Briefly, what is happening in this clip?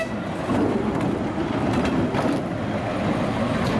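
TU2 narrow-gauge diesel locomotive hauling a passenger train, running with a steady rumble.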